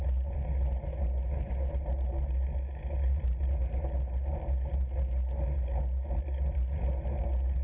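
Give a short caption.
Steady low rumble of wind on the microphone and a fat bike's tyres rolling over snow-covered lake ice, with faint crunching ticks throughout.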